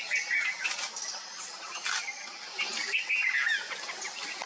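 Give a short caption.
Wild songbirds chirping and calling in short, irregular bursts over a steady high-pitched drone.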